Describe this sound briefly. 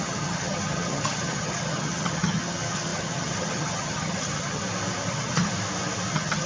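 Scallops searing in hot, bubbling fat in a nonstick frying pan: a steady sizzle, with a few short, louder pops and spits scattered through it.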